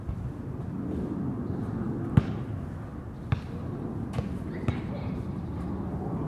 Rue des Amidonniers, Toulouse, France - Two guys play basketball
park, children playing, birds singing, crows
Two guys play basketball
Captation : Zoom H4N